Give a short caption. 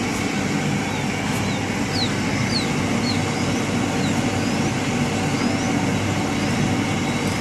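Quail chicks peeping.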